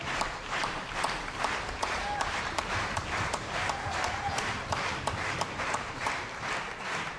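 Theatre audience applauding at the curtain call, the clapping fallen into a steady rhythm in unison, about two and a half claps a second, over a wash of general clapping.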